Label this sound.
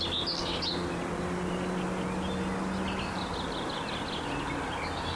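bird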